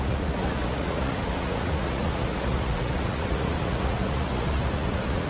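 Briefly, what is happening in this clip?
Steady, unbroken rush of a waterfall, a loud even wash of water noise with no breaks.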